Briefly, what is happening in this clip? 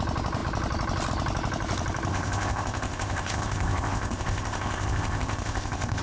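Boat engine running steadily, with occasional light clicks and rattles.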